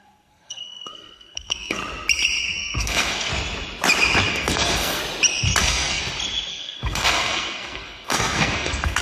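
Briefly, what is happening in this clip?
Badminton rally.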